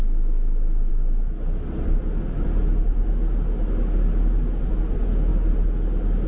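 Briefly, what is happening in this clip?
Inside a London double-decker bus: the steady low drone of its engine with road and tyre noise.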